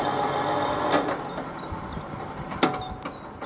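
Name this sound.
crossing barrier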